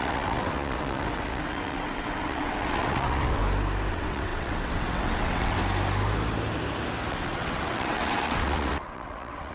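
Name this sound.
siren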